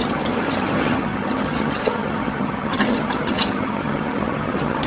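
Small plastic parts of a 1/144 Gunpla model kit clicking and tapping as they are handled and fitted together: scattered light clicks, with a cluster of them about three seconds in.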